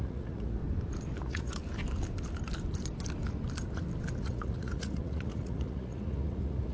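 A hooked spotted bay bass flopping on a rough concrete walkway: a quick, irregular run of crisp taps and slaps over a few seconds, dying away after it is lifted off the ground. A steady low rumble lies underneath.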